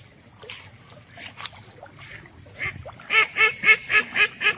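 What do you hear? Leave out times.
Mallard hen quacking.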